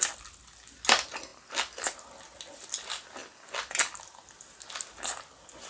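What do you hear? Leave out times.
A person eating close to the microphone.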